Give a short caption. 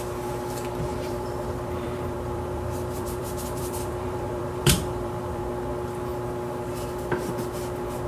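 Cloth rag rubbing and wiping over AR-15 pistol parts in short, light scrubbing strokes, with a few knocks of the parts being handled.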